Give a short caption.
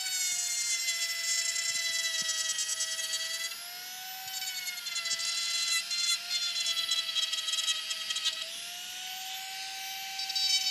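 High-speed rotary tool with a grinding stone grinding down a toy car body: a steady high-pitched motor whine whose pitch repeatedly dips and recovers as the stone bites into the piece.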